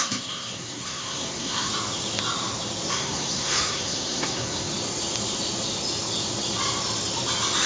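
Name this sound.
boiling water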